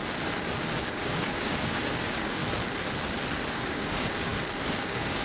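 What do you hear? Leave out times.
Steady rush of air over the onboard camera of a Raven FPV flying wing in flight, with a faint steady whine from its electric motor and propeller underneath.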